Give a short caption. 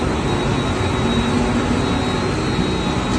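High-speed printing press for plastic film running at speed: a steady, loud mechanical noise of rollers and drives, with a faint high whine over it.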